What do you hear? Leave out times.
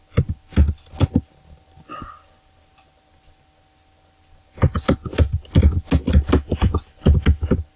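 Computer keyboard typing: quick runs of keystrokes with pauses between them.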